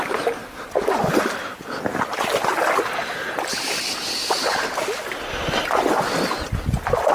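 Water splashing and reed stems rustling and brushing as someone pushes through a flooded reed bed, with scattered short clicks and crackles.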